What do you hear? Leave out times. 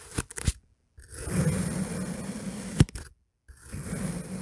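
Knife blade slicing slowly through a moulded dome of kinetic sand: three gritty, crunchy cuts, each ending in a sharp click.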